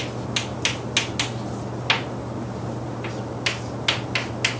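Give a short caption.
Chalk tapping on a blackboard as words are handwritten.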